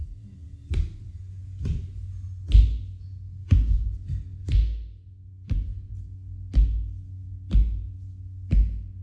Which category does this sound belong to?
Sound effects > Natural elements and explosions